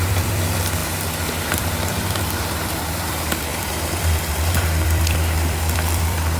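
Sauce-basted porterhouse steaks sizzling on a charcoal grill, with scattered small crackles, over a steady low rumble.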